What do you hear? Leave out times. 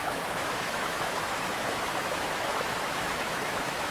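Small waterfall cascading over stepped rock ledges into a shallow stream: a steady, even rush of water that does not change.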